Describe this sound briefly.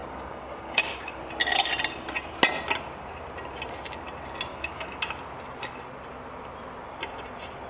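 Light metal clicks and clinks from hand-fitting a scooter's front wheel and axle bolt into the fork.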